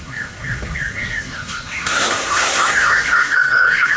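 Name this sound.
pouring water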